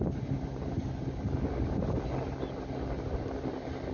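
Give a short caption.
Two-coach Class 170 Turbostar diesel multiple unit pulling away.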